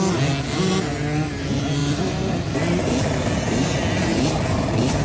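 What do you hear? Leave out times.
Several small youth dirt bike engines running and revving, their pitches rising and falling over one another.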